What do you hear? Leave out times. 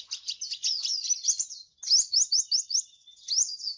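Sunbird singing.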